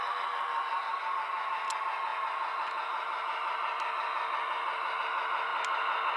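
HO-scale Broadway Limited Paragon2 SW7 diesel switcher model playing its EMD diesel engine sound through its small onboard speaker, a steady tinny engine drone as the locomotive runs slowly. A few faint clicks sound about two, four and six seconds in.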